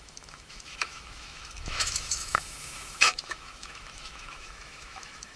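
Spinning rod and reel being worked: a fast run of faint ticks from the reel, then a short swish about one and a half seconds in and a few sharp clicks.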